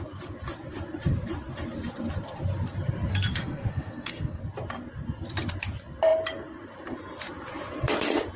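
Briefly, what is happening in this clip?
Metal hand tools clinking and clicking against the cylinder head as a spark plug is fitted into a Bajaj Pulsar 150 engine with a tubular plug spanner.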